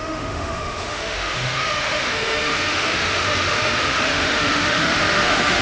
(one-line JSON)
{"title": "Hôtel de Ville L. Pradel, Lyon, France - Métro lyonnais", "date": "2003-09-30 13:40:00", "description": "Près du distributeur de ticket dans le métro . Arrivée départ des rames, bruits du distributeur pas des passants. Extrait CDR gravé en 2003.", "latitude": "45.77", "longitude": "4.84", "altitude": "182", "timezone": "Europe/Paris"}